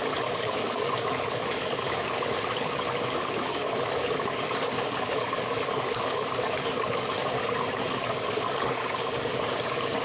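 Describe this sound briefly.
Small rocky mountain stream running steadily, a constant water sound.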